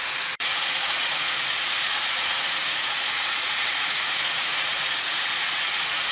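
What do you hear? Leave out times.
Electric angle grinder fitted with a sanding disc running steadily as small wooden pieces are sanded against it: a continuous high hiss over a faint motor hum.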